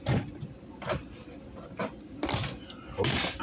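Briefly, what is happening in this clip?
Kitchen knife slicing through a cucumber and knocking on the cutting board: a series of single chops at uneven spacing, about a dozen in all.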